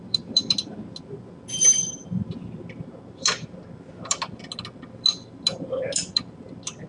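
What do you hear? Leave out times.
Scattered sharp clicks from a socket wrench working the exhaust flange nuts, a dozen or so at uneven intervals.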